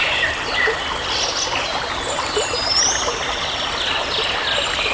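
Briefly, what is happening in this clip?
Small brook babbling steadily.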